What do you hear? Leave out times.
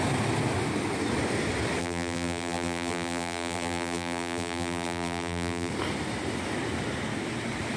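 Sea surf washing steadily, with wind rumbling on the microphone.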